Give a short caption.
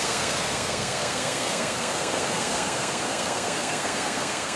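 Caribbean Sea surf breaking and washing over a rocky shore.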